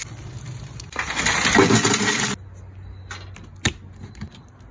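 A loud crunching, crackling burst starts about a second in, lasts about a second and a half and cuts off suddenly. It is followed by a few sharp clicks of kitchen shears snipping through a raw lobster tail's shell.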